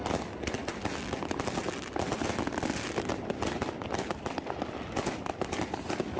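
Many fireworks and firecrackers going off at once: a continuous run of sharp, overlapping bangs and crackles.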